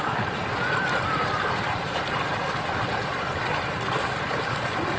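Steady splashing and bubbling of water from a pool's small fountain jet, with faint distant voices.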